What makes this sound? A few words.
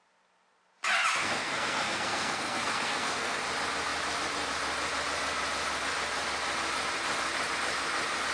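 motorcycle engine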